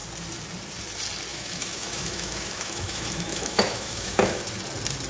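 Spaghetti pancake batter sizzling on a hot cast-iron tawa as it is spread out. Two short clicks come about three and a half seconds in.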